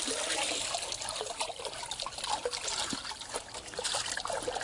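Water and live bream being poured from a plastic bucket back into a river: a steady pouring and splashing as the fish are released.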